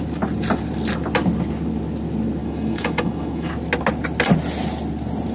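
Scattered light clicks, taps and rustles of electrical cable being handled, with one sharper knock about four and a half seconds in.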